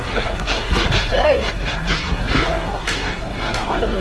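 Players' voices calling out across an outdoor football pitch, in short scattered calls over a steady low hum.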